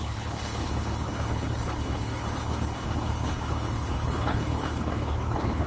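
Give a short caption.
Motor vehicle engine running steadily with road noise as it travels along a bridge roadway.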